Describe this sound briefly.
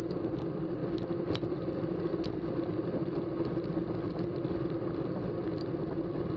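Steady road and wind rumble from a racing bicycle riding in a bunch of cyclists, as heard by a camera mounted on the bike, with a few faint clicks scattered through.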